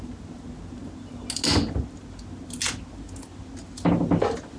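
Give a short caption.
Scattered clicks and knocks of small objects being handled.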